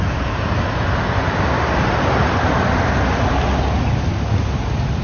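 Street traffic: a steady low rumble with a passing vehicle that swells to its loudest about halfway through, then eases off.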